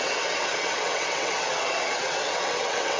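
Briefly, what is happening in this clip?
Large handheld hair dryer switched on and running steadily, blowing wet acrylic paint across a canvas in a Dutch pour to spread it into petals.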